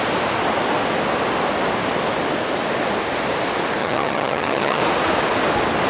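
Surf washing onto the beach: a steady, even rush of waves.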